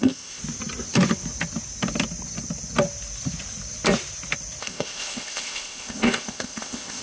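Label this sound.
metal case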